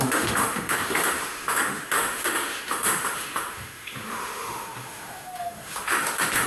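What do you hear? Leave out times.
Table tennis balls clicking off bats and tables in quick, irregular succession, from rallies at several tables at once, with indistinct voices in the background.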